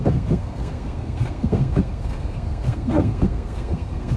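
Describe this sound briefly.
Car cabin noise while driving on a snow-covered road: a steady low rumble.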